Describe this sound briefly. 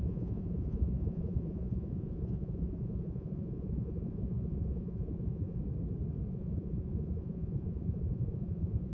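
Cabin noise of an Embraer 175 rolling on the runway: a steady low rumble from its CF34 turbofan engines and wheels, heard from inside the cabin.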